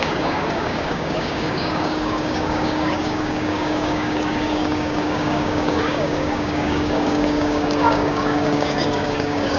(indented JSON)
{
  "title": "frankfurt, fahrtor, construction work",
  "date": "2011-09-01 09:45:00",
  "description": "from noise to silence",
  "latitude": "50.11",
  "longitude": "8.68",
  "altitude": "105",
  "timezone": "Europe/Berlin"
}